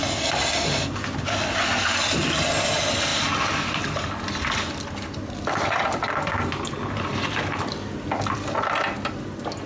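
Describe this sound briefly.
Wet cut cluster beans scooped by hand from a tub of water into a steel colander: soft wet rustles and patters.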